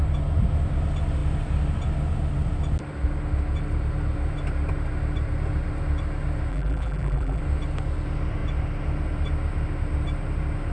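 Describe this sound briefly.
Bus engine and road noise heard inside the cabin as it drives: a steady low rumble.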